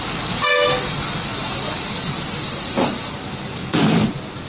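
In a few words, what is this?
vehicle horn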